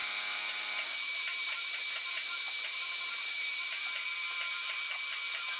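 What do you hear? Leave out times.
Warco Super Mini Lathe running steadily, its brushless motor and drive whining, as the tool turns down a metal piston blank. The pitch and mix of tones shift suddenly a few times.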